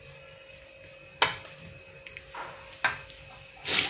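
A serving spoon clicking and scraping against a plate as upma is spooned out: a few separate light clicks, then a longer scrape near the end, over a faint steady hum.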